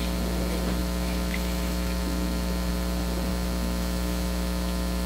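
Low, steady electrical mains hum, with a faint click right at the start.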